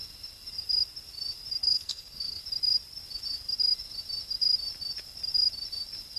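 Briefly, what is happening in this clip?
Night insects calling steadily: one continuous high shrill with many short, irregular chirps over it. A few faint, sharp clicks stand out.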